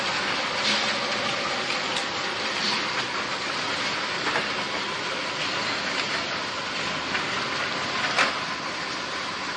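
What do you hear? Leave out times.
Log debarker machine running with a log passing through it: a steady, loud rattling clatter as its rotating heads strip the bark, with a few sharper knocks.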